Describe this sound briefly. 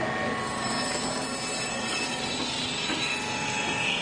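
Electric band saw running steadily while its blade cuts crosswise through a whole sola fish.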